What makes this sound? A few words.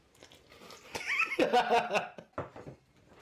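animal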